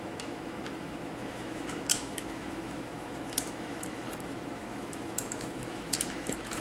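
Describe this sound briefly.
A hand crimping tool clicking as it crimps small terminals onto wire: a handful of short, sharp clicks.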